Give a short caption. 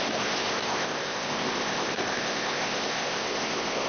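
Small waterfall pouring over a rock ledge into a shallow stream, a steady rushing of water.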